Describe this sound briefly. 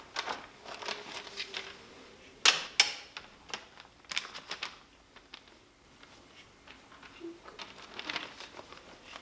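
Clothes hangers clacking against a metal clothing rail, with fabric and paper rustling, as garments and fabric swatches are pushed along and pulled off the rack.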